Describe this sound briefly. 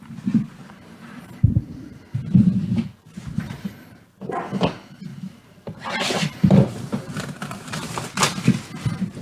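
Plastic shrink-wrap being slit with a small blade and pulled off a cardboard trading-card box.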